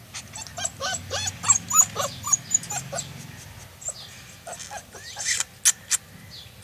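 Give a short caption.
Golden retriever puppy whining and yelping in many short, high calls, some sliding down in pitch.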